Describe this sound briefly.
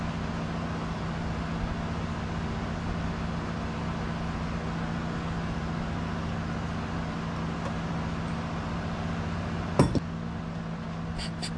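A steady low engine drone.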